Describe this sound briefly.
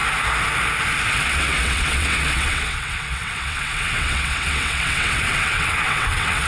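Steady wind rushing over the microphone of a camera worn by a speed rider in flight.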